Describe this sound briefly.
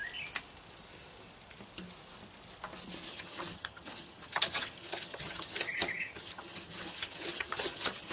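Metal fiberglass laminating roller worked over resin-wet fiberglass cloth, a dense run of small crackles and clicks.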